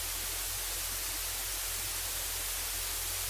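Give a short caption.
Loud, steady static-like hiss with a low hum underneath, unchanging throughout.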